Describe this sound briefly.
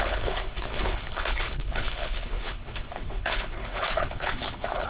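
A sealed trading-card hobby box being torn open by hand.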